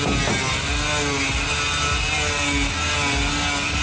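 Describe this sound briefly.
Electric angle grinder cutting through a large sheet of board, the motor running steadily under load with its pitch wavering as the blade bites.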